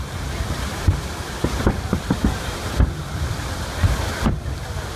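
Festive salute fireworks going off in an uneven string of sharp bangs, about nine in five seconds, the strongest about a second and three seconds in. Under them runs a steady rush of water from the illuminated fountains.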